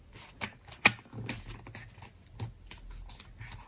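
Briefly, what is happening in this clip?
Handling of a large paper sticker on a planner page: several light clicks and taps of fingernails on paper.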